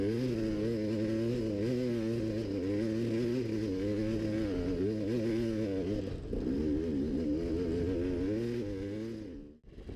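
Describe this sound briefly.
Dirt bike engine working hard on a steep hill climb, its revs rising and falling constantly as the throttle is worked.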